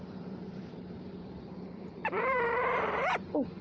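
A tiny puppy whining: one long, wavering cry about two seconds in, then a brief squeak just before the end.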